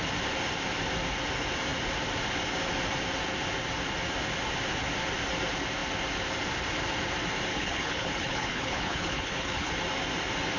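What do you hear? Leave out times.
Cockpit noise of a Fouga Magister jet in flight: the steady hiss and whine of its twin Turbomeca Marboré turbojets mixed with airflow over the canopy, with several high whine tones held unchanged.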